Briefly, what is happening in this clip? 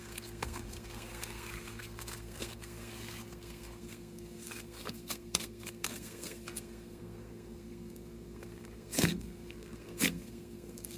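Hands squeezing and stretching glossy slime mixed with glitter and sequins: a steady run of small crackling, popping clicks.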